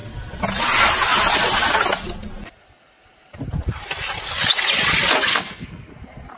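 Car tyre rolling over rolls of Mentos mints, a crunching hiss lasting about two seconds. After a short quiet gap, a car tyre rolls onto a bundle of long modelling balloons, which burst with several pops and a brief squeak.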